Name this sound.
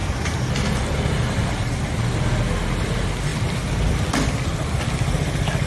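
motorcycle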